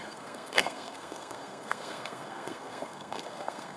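Footsteps on a concrete pavement from a person and small dogs walking: light, scattered taps, with one sharper tap about a second in.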